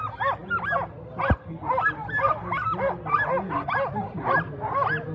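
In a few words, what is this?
sled dog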